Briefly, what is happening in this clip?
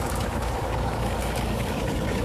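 Fordson Dexter tractor's three-cylinder diesel engine running at a steady working speed while pulling a McCormick reaper-binder, mixed with the fast clatter of the binder's cutter knife, canvases and knotter.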